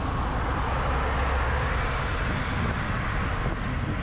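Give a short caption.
Wind buffeting the microphone of a GoPro on a moving bicycle, a heavy steady rumble.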